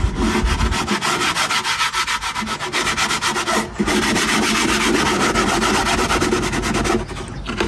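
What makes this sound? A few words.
sandpaper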